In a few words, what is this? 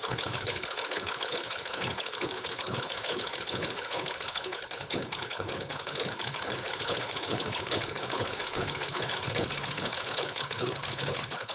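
sewing machine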